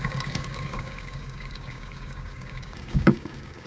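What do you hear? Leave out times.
Chili being stirred in a lightweight aluminium camping pot on a gas hob, with a handful of sharp metal knocks and clinks against the pot over the steady sound of the burners.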